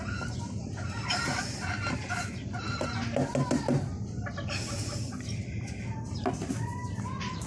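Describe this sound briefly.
Chickens clucking and a rooster crowing in the background.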